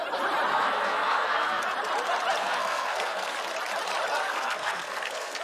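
Studio audience laughing and clapping after a comedian's punchline. The sound breaks out all at once and slowly dies down.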